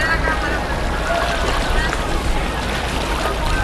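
People's voices talking over a steady low rumble.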